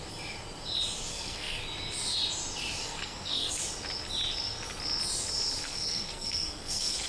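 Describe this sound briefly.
Tropical forest ambience: many small creatures give high, rapidly repeated chirping calls.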